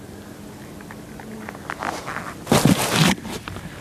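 Leaves and twigs rustling and crunching close to the microphone as the camera moves through foliage, with small crackles building to a loud rustle about three seconds in.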